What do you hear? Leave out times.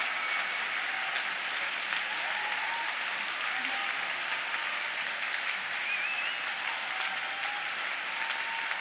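A theatre audience applauding after a ballet pas de deux, with a few voices calling out over the clapping. The applause holds steady.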